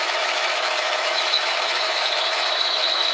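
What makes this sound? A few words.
metal lathe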